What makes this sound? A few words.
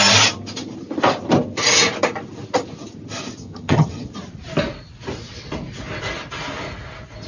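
drill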